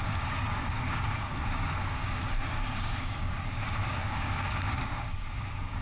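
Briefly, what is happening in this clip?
Steady rush of wind over a helmet-mounted GoPro's microphone, with the hiss of bicycle tyres on wet asphalt during a fast downhill ride.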